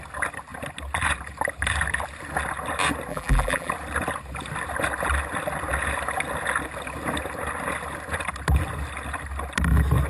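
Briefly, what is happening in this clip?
Kayak paddle strokes splashing and water washing along the plastic hull of a whitewater kayak, heard close up from the deck, with irregular low thumps.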